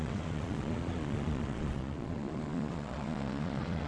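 River water pouring over a low dam and churning in the whitewater below, a loud, steady rush, with wind buffeting the microphone.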